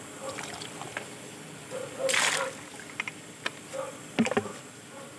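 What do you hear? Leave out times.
Liquid probiotic solution sloshing and splashing out of a plastic bucket onto a pond.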